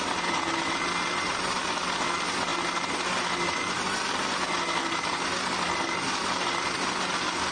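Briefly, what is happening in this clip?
Electric kitchen mixer grinder spinning up and running steadily at high speed, its blades churning fresh coconut pieces with water into coconut milk.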